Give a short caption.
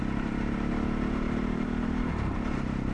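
CSC RX4 motorcycle's 250cc single-cylinder engine, new and being run in, pulling under throttle while riding.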